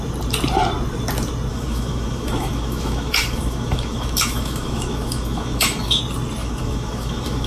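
A person chewing steak and shrimp with wet mouth sounds, and several sharp clicks at irregular intervals, over a steady low hum.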